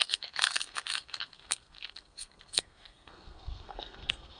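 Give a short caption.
Wrapper of a small coffee sachet crackling and crinkling as it is torn open and emptied into a steel mug.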